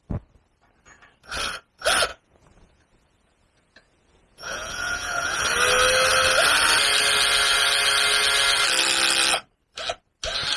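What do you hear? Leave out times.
Ryobi cordless drill running into aluminium chequer plate with a small bit that is barely cutting.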